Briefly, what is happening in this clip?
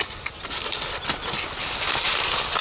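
Corn plants rustling and crackling as ears of corn are picked by hand: dry leaves and husks crinkling, broken by several sharp snaps.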